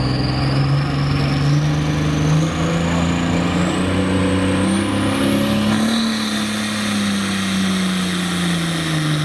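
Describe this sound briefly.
Turbocharged International Harvester diesel pulling tractor at full throttle under the load of a weight-transfer sled.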